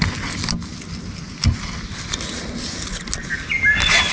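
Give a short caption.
Rod-and-reel handling while a Storm Twitch Stick jerkbait is cast and worked, with about six sharp clicks at uneven intervals. Birds chirp in the background.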